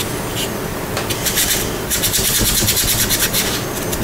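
Ink brush scrubbing on paper: a few scratchy strokes, then from about two seconds in a quick run of short back-and-forth strokes, about nine a second, lasting over a second. Faint.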